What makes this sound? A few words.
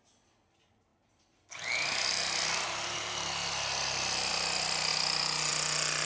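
electric knife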